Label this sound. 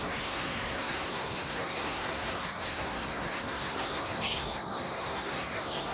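audio static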